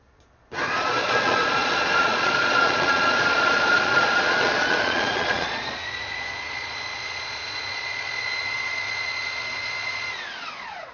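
Wilfa Svart electric coffee grinder switched on and running. It starts abruptly with a loud, rough grinding noise under a steady motor whine. About five and a half seconds in, the whine rises in pitch and the rough noise thins out. Near the end the motor cuts off, and the whine falls in pitch as it spins down to a stop.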